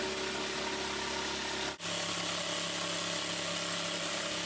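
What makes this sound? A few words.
power tool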